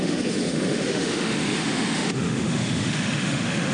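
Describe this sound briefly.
Loud jet airliner engine noise as the aircraft land and roll out along the runway, the pitch falling slowly as each one goes past.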